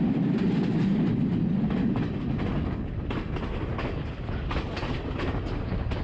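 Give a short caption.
Sri Lanka Railways passenger train running along the line, its wheels clattering over the rail joints over a steady rumble.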